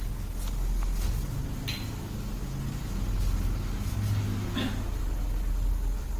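A low, steady rumble, with two faint clicks, one about two seconds in and one near five seconds.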